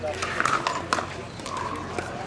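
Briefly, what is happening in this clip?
Background voices of players and spectators talking, with frequent short, sharp pops of pickleball paddles striking hard plastic balls scattered throughout, over a low steady hum.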